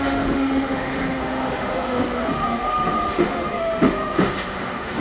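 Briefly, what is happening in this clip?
Keio 9000 series electric train heard from inside the car as it gets under way: the traction motors' inverter whine as several steady and gliding tones.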